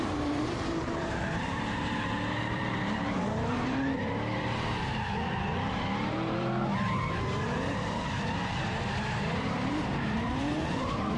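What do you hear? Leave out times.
Drift cars sliding in tandem: engines revving up and down again and again over a continuous noise of skidding, screeching tyres.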